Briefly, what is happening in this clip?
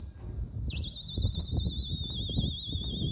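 A pea whistle blown in three long trilling blasts, each sagging in pitch as it dies away. It is a pigeon flyer's whistle signalling his flock in the air.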